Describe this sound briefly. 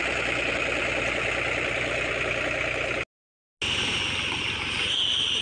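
Mahindra tractor's diesel engine running steadily under load as it pulls a seed-drill planter.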